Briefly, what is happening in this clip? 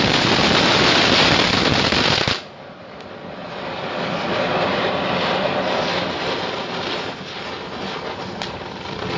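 Diwali firecrackers going off one after another as a burning matchstick chain reaches them: fountain crackers spraying sparks with a dense crackling hiss.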